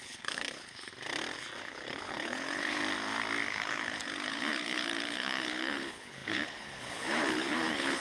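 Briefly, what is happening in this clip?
Motocross dirt bike engine from the bike's own on-board camera, revving up and falling back again and again as it rides the track, with a few sharp knocks and rattles.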